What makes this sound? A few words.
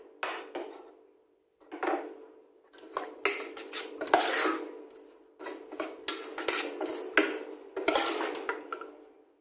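spatula and pot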